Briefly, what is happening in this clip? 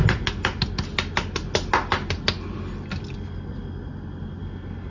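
A small spice jar shaken over fried cheese cutlets.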